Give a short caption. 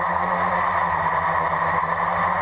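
Blade 350 QX quadcopter's electric motors and propellers whining steadily in flight, heard up close from the onboard camera, the pitch rising and falling slightly as it manoeuvres.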